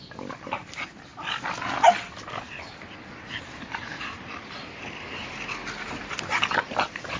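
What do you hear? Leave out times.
Small dogs growling as they play-fight, while the person filming hiccups sharply several times.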